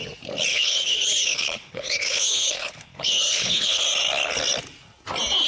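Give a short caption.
Jaguar and wild boar fighting.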